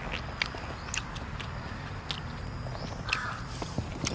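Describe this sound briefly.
Close-up eating sounds, chewing and wet mouth clicks over a mouthful of noodles.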